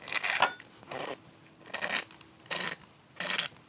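Hand-held grinder twisted in short rasping bursts, about five in a row roughly two-thirds of a second apart, grinding salt into an oil and lemon dressing.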